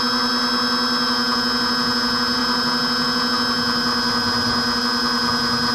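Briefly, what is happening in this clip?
Twin motors and propellers of an RC airplane, heard from the camera on board, running loud and steady at high throttle through the takeoff and climb.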